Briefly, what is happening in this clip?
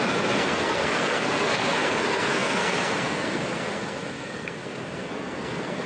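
Small waves breaking and washing onto a sandy beach.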